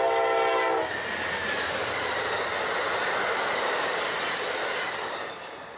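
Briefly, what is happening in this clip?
Railroad crossing bell ringing while an approaching diesel locomotive sounds its air horn in the grade-crossing pattern: two long blasts, a short one.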